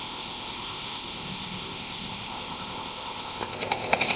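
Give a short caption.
Small live-steam garden railway locomotive running, its exhaust giving a rapid, even chuff with the rattle of its running gear.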